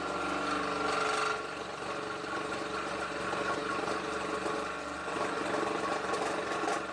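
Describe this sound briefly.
Scroll saw running, its fine reciprocating blade cutting a wooden board that is fed by hand.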